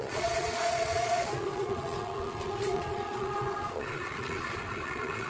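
Huina RC model excavator's electric motors whining steadily as the arm and bucket move, the pitch jumping up or down a few times as the motion changes. A brief hiss comes about half a second in.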